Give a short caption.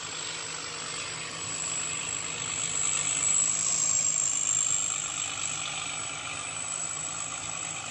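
Engine of a homemade rice harvester running steadily, with a constant thin high-pitched whine over it.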